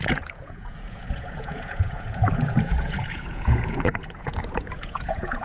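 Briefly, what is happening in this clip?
Seawater sloshing and lapping around a waterproof action camera held at the surface, with muffled low thumps and splashes as jumpers hit the water, and faint voices in the background.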